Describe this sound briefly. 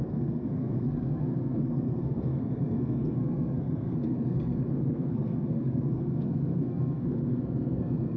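Steady cabin drone of a jet airliner in cruise: engine and airflow noise heard from inside the cabin, deep and even with no change.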